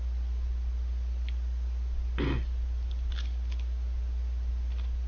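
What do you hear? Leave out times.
Chewing and crunching of a wafer ice cream cone with almond topping.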